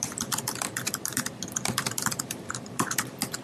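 Typing on a computer keyboard: a quick, even run of key clicks that stops shortly before the end.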